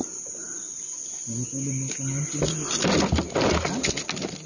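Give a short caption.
Insects droning steadily at a high pitch, broken by many sharp knocks and clicks.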